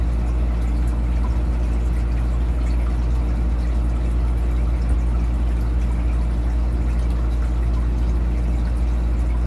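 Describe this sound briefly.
Aquarium filter running: a steady low hum with water trickling and pouring.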